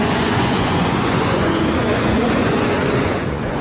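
Steady rush of a waterfall pouring over rock, with snatches of faint voices; the rush eases near the end.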